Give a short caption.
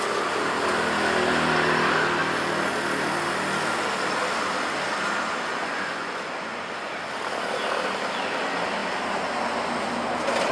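Street traffic: motor scooters and cars passing, a few vehicles swelling up and fading away, over a steady hum of the town.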